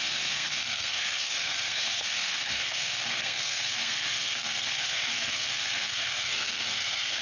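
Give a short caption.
Large whole fish deep-frying in a wide pan of hot oil: a steady, even sizzle with no pauses.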